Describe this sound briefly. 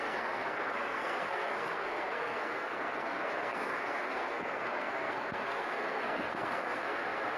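Shallow river flowing steadily over a stony bed.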